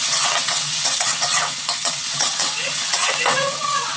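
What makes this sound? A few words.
frying onions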